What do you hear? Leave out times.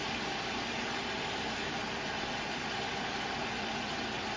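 Steady, even background hum like an appliance or fan running.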